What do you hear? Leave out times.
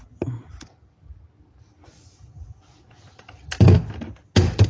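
Light scattered clicks.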